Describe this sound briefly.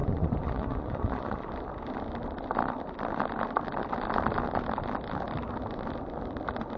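Steady wind on a handlebar-mounted camera's microphone and the rumble of mountain bike tyres on a rough paved road, with a few sharp knocks from bumps.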